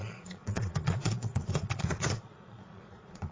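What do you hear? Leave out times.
Typing on a computer keyboard.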